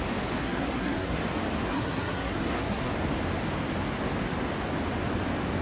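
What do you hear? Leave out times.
Steady rushing noise of ocean surf breaking along a beach, an even wash with no separate wave crashes standing out.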